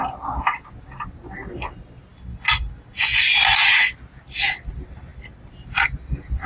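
Handling noise from the circuit board and metal case of an opened UPS: several sharp clicks and knocks, with about a second of scraping in the middle.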